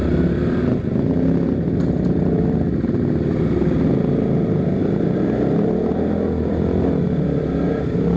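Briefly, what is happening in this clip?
KTM RC sport bike's engine running while riding at low speed, its pitch rising and falling with the throttle.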